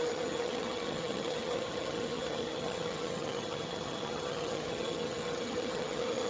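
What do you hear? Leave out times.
Air blower of a portable bubble-bath mat running steadily with a constant whine, pushing air through the mat so the bath water bubbles.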